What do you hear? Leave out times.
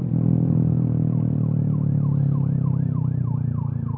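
Honda MSX/Grom 125's single-cylinder engine through a Kemimoto aftermarket exhaust, pulling through the gears: the pitch climbs, drops back at each shift or lift of the throttle, and climbs again.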